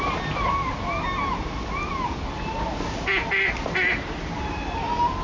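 A duck quacks three times in quick succession about three seconds in, over a run of softer, repeated bird calls and the steady background noise of the river.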